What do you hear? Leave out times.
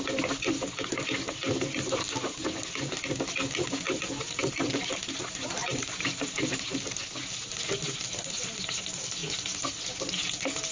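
Garlic cloves and whole spices (star anise, cinnamon, cloves) sizzling gently in oil in a glazed clay pot, with a steady hiss.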